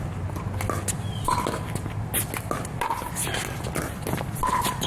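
Pickleball paddles striking the hollow plastic ball in a fast doubles exchange at the net: a quick, irregular run of sharp pocks, each with a short ringing tone, the loudest about one and a half seconds in and again near the end.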